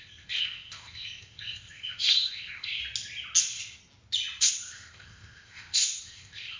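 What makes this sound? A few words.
budgerigar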